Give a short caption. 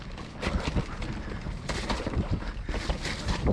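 YT Capra full-suspension mountain bike riding down a rough forest dirt trail: the tyres run over dirt and roots and the bike rattles and knocks irregularly over the bumps, with wind buffeting the microphone.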